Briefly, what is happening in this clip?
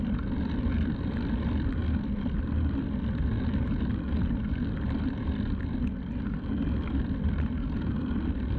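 Steady wind rush and buffeting on the microphone of a handlebar-mounted action camera, with the road bike rolling along at speed.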